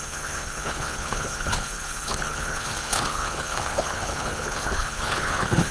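Inflatable rubber boat being rowed and pushed through thick bog vegetation: irregular knocks and splashes of the oars, with grass and weeds scraping along the hull, over a steady hiss.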